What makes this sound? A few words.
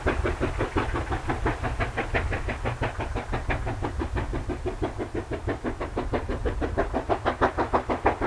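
steam locomotive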